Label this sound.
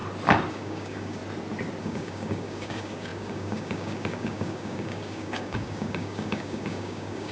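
rolling pin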